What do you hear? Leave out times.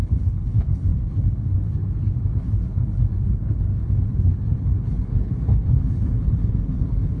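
Steady low road and tyre rumble of a Fiat 500e electric car driving at speed, heard inside the cabin through a dashboard-mounted phone, with no engine note.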